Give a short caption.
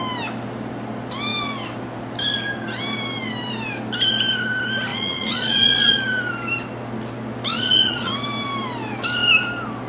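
Several young kittens meowing over and over.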